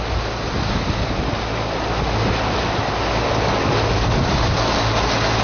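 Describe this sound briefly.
Yamaha 115 outboard motor driving a small boat at speed: a steady engine drone under wind buffeting the microphone and the rush of water from the wake.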